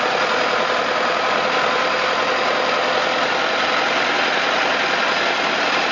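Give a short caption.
Turbocharged LTZ T-40AM tractor's four-cylinder diesel engine idling steadily.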